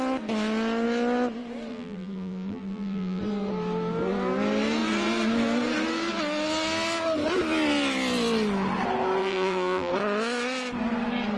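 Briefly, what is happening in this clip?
Open-cockpit sports prototype race car's engine, revving up hard and dropping back again and again as the car accelerates out of corners and brakes into the next.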